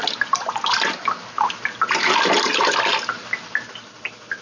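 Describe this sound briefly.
Water poured from a glass measuring cup into the top fill opening of a tower ultrasonic humidifier, running down into its tank. It comes in several pours.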